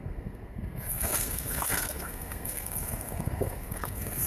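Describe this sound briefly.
Shallow creek water splashing and sloshing as a dog wades along the bank, with a steady low wind rumble on a phone microphone.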